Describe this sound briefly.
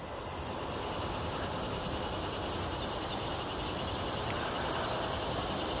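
A steady chorus of crickets trilling in one continuous high band.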